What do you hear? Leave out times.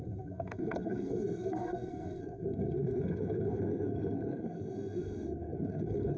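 Underwater ambient noise picked up by a camera in its housing: a low, rough, crackly rumble of water.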